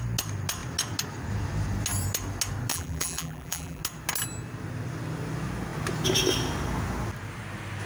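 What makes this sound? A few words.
vehicle and tools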